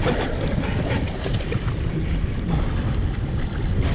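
Wind buffeting the microphone on an open fishing boat at sea: a steady low rumble, with a few faint knocks.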